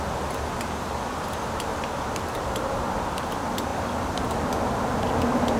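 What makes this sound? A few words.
ticking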